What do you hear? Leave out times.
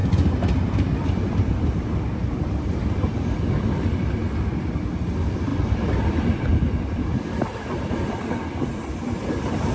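CP locomotive-hauled passenger train rolling close past, its steel wheels rumbling and clicking over the rail joints.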